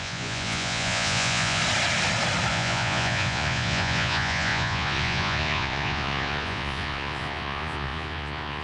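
Two Folland Gnat jet trainers making a simultaneous takeoff, their Bristol Siddeley Orpheus turbojets at full power. The jet noise grows louder over about four seconds as they accelerate past and lift off, then slowly fades as they climb away.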